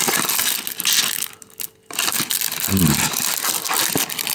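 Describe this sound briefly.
Crinkling and rustling of foil-wrapped Magic: The Gathering booster packs and cardboard packaging being handled and pulled out of a prerelease box by hand, full of small crackles.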